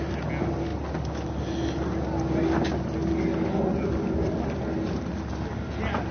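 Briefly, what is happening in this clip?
Footsteps walking on a paved path, with indistinct voices of people talking in the background.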